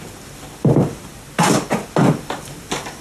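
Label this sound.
knocking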